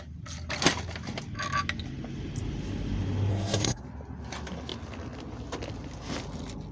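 Metal knocks, clunks and scraping as the BMW i3 drive motor is worked loose from the range-extender engine by hand, with one short metallic ring; a louder scraping strain builds and stops abruptly about four seconds in.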